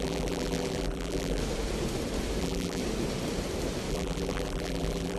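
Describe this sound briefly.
Heavy rain drumming on the roof and windshield of a Daihatsu Terios, heard from inside the cabin over the low rumble of the moving car.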